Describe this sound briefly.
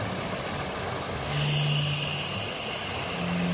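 Steady rushing of an illuminated rock waterfall into its pool.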